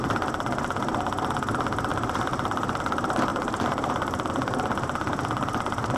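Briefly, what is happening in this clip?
Small narrow-gauge field railway locomotive's engine running steadily as it pulls along the track, with a few light clicks.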